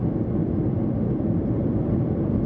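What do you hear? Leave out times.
Airbus A321 cabin noise beside the wing engine on the ground after landing: a steady, loud rumble of engine and airflow.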